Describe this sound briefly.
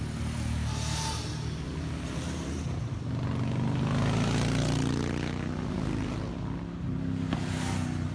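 Several motorcycle engines running at once, their pitches rising and falling as they rev.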